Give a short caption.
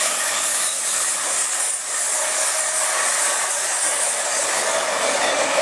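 Two electric passenger trains passing each other: a DB electric locomotive with ÖBB intercity coaches on the near track and a regional train of red coaches on the far track. Steady loud rush of wheels on rails, with faint steady whining tones over it.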